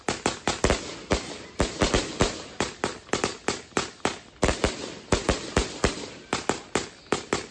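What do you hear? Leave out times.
A 49-shot "Donald in a Fowl Mood" firework cake firing.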